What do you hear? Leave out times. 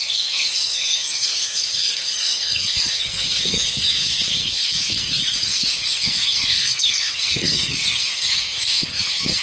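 A large colony of metallic starlings calling from their nesting tree: a dense, high-pitched, nonstop chatter of many overlapping calls.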